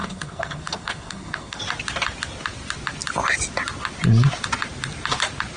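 A rapid, irregular run of light, sharp clicks, several a second, with a short low hum of a voice about four seconds in.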